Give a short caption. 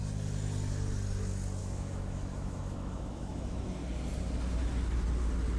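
Motor vehicles passing close by on a road. Two go by in quick succession, each swelling and falling in pitch as it passes.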